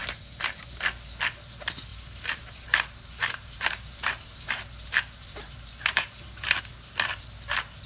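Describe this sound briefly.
Black pepper being added to a pot of green beans.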